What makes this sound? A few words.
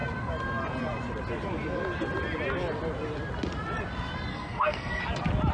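clapping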